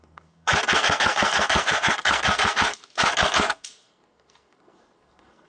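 Rapid automatic gunfire at about nine shots a second: a burst of about two seconds, then, after a brief gap, a shorter burst of about half a second.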